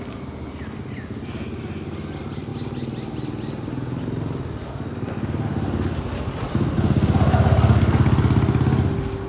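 Motorcycle engine running as the bike approaches, loudest about seven to nine seconds in as it passes close by, then fading as it moves away.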